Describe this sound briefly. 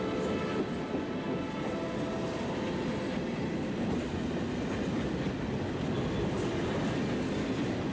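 Covered hopper cars of a freight grain train rolling past close by: a steady, loud rumble of steel wheels on rail, with wheels clicking over rail joints.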